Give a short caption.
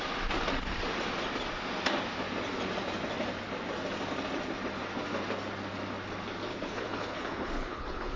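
Nissan Patrol GQ 4WD driving slowly, its engine running with a clacking from the rear differential.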